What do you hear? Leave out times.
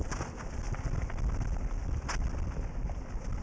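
Wind buffeting the microphone of a helmet-mounted camera on a bike ridden fast down a dry gravel track. Under it run the crunch and rattle of the tyres and bike, with scattered sharp clicks and knocks from stones and the frame.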